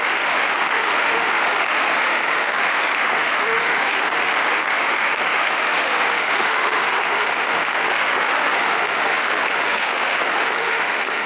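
Large audience applauding: dense, steady clapping that begins to fade near the end.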